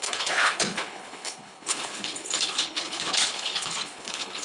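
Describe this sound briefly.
Two Airedale terriers scrabbling about a tile kitchen floor after thrown dog treats: a scatter of light claw clicks and scuffs, with sniffing as they nose for the treats.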